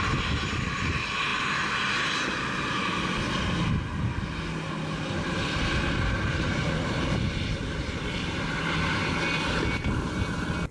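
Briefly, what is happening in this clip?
Twin turbofan engines of a Cessna Citation X business jet at taxi power as it turns on the runway: a steady high turbine whine over a low rumble, swelling louder several times.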